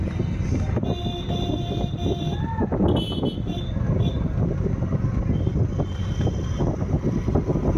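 Street traffic noise with vehicle horns tooting: one held horn note about half a second in that rises at its end, and a shorter, higher toot about two and a half seconds in, over a steady rush of traffic and wet-road noise.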